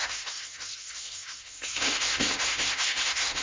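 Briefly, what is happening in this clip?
Sandpaper rubbed by hand in quick back-and-forth strokes over the rusty steel head of an axe, scouring off the rust.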